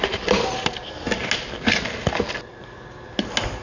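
A utensil stirring down chopped vegetables in a plastic food processor bowl: irregular clicks, taps and scrapes against the bowl, easing off about two seconds in, with one more tap near the end.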